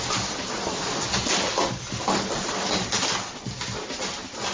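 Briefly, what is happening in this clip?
Lego robots' small electric motors whirring and plastic Lego parts clicking and knocking as two combat robots shove against each other.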